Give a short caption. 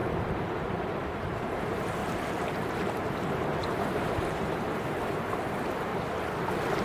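Small Black Sea waves breaking and their foamy wash running up over the sand in a steady rush of surf. A few short, sharp clicks cut through it now and then.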